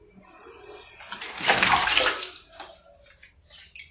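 Water splashing and sloshing as a cat is washed, swelling about one and a half seconds in and fading out by about three seconds.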